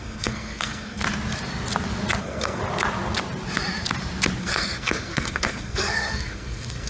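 Flip-flops slapping on asphalt as someone runs: a string of sharp slaps that come quicker and louder, then stop about five and a half seconds in.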